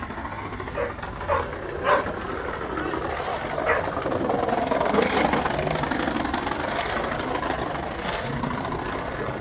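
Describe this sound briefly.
Busy city ambience: many people talking at once.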